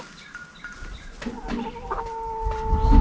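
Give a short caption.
Roosters crowing.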